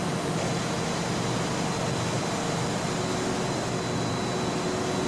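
Steady rushing of rooftop condenser fans and refrigeration plant running, with a faint high whine held throughout.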